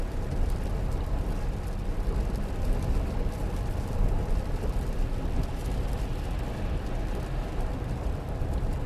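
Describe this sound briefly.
Inside a car cruising on a wet dual carriageway: a steady low rumble of tyres on the wet road surface and the engine.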